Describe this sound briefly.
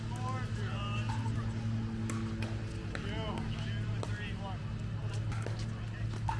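Pickleball paddles striking a hard plastic ball: sharp pops come at uneven intervals.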